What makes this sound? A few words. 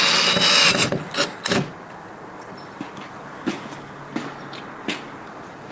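cordless drill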